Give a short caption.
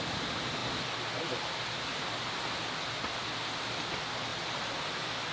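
Mountain valley stream running steadily over rocks and small stepped pools, a constant rush of water.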